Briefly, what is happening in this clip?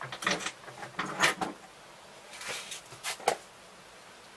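Irregular knocks and clatter of objects being handled, coming in several short bursts.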